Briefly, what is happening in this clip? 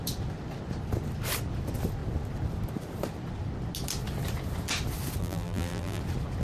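A cardboard box being opened and its contents handled on a metal table: flaps scraping and rustling.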